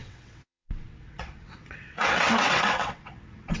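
A loud burst of metallic clattering lasting about a second, from a metal roasting tin being taken out of the oven and set down on the hob. A faint low hum comes before it.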